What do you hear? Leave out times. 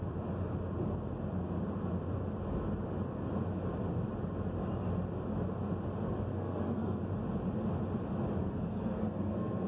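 Car cabin noise while driving on a highway: a steady low rumble of engine and tyres on the road.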